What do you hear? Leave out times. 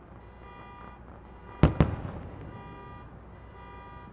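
Distant fireworks shells bursting with loud bangs that echo and rumble away.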